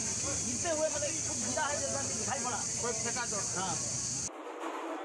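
A loud, steady high-pitched hiss with people talking under it, cutting off suddenly about four seconds in; after that only quieter voices.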